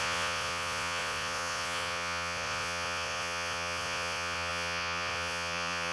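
Sound-therapy healing audio track: a steady rushing hiss like a sleep noise machine, with a faint low hum beneath. It starts abruptly just after the beginning and holds unchanged.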